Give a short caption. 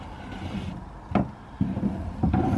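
Wooden parts of a storage box and loose timber battens being shifted on a van floor: scraping and knocking of wood on wood and floor.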